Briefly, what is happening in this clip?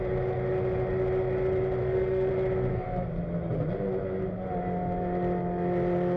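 Ford Focus race car's turbocharged engine under load, heard from inside the cabin. It pulls slowly up through the revs in one gear.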